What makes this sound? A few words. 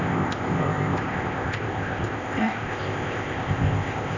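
ambient noise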